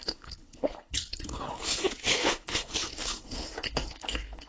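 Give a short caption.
Crisp crunching bites and chewing of crusted cream puffs (puff cake) held close to the microphone.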